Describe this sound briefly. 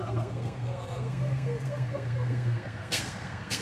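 Street-racing cars run hard at full throttle past the roadside.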